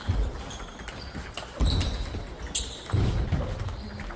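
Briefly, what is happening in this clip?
Table tennis play echoing in a large hall.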